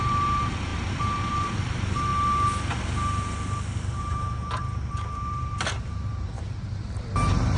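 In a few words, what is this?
backup alarm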